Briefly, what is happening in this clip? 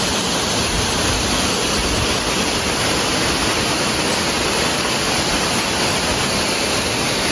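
Temesi Waterfall's falling water making a loud, steady rush.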